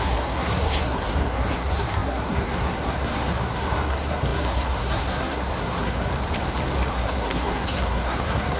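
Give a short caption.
Steady rush of flowing river water.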